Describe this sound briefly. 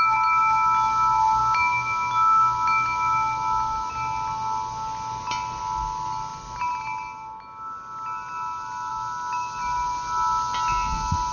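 Chimes ringing: several long, overlapping tones struck one after another.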